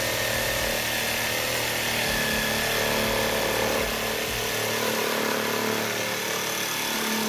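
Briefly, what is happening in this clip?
Cordless reciprocating saw running steadily, its long homemade blade sawing through PVC pipe: the motor's steady hum under the noise of the teeth cutting the plastic.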